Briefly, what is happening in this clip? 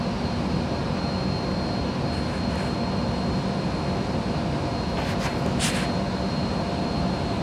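Steady hum of a Bombardier C951 metro train standing at a station platform with its doors open.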